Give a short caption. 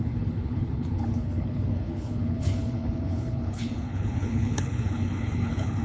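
A Caframo overhead stirrer, used as a high shear mixer, runs at speed, set up to 2500 RPM while it mixes an additive into asphalt binder.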